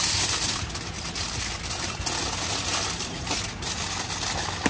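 Aluminium foil crinkling and rustling as it is folded and wrapped around a whole trout, with a steady low hum underneath.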